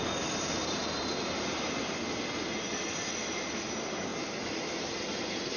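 Irish Rail commuter train running along a station platform: a steady rumble with a faint high squeal over it.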